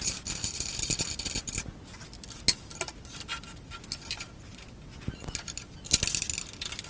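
Trigger bar clamps being squeezed tight onto an aluminium beam, with the beam handled on the table: faint scattered clicks and two short rasping stretches, about half a second in and again near the end.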